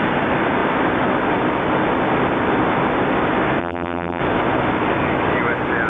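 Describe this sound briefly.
Radio transceiver receiving, with steady static hiss from the speaker after the operator unkeys.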